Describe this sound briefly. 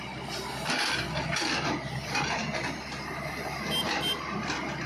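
Tata Hitachi EX210LC excavator's diesel engine running steadily while it works its bucket in the soil.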